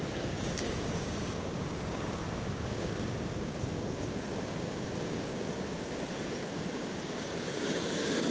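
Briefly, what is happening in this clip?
Sea waves breaking on a rocky shore.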